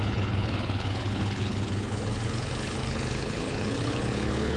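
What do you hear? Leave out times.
Ariens Deluxe 24 snowblower engine running steadily under load while the machine throws snow.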